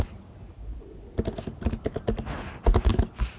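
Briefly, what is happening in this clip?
Typing on a computer keyboard.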